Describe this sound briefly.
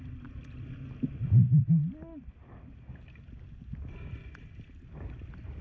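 Muffled underwater noise with scattered sharp clicks and knocks.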